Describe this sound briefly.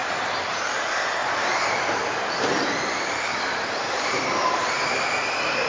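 Several electric RC off-road buggies racing around an indoor track. Their motors whine, rising and falling in pitch as the cars speed up and slow down, over a steady hiss.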